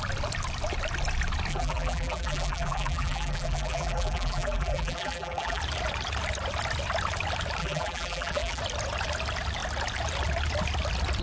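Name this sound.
stream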